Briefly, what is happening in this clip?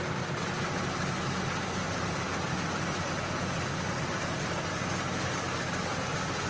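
Maxxi Bimo Xtreme combine harvester's engine and machinery running steadily while it harvests rice: a dense, even mechanical noise with a low engine drone.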